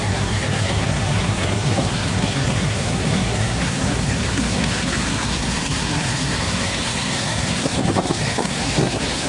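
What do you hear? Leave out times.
The Ford 302 V8 of a 1951 Ford F-1 pickup idling steadily.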